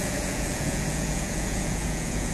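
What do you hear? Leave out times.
Diesel engines of heavy vehicles passing close by on a road: a tour bus going past.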